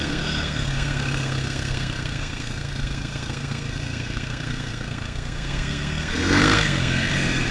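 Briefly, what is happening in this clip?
Dirt bike engine heard close up from a helmet-mounted camera, revving up and down with the throttle.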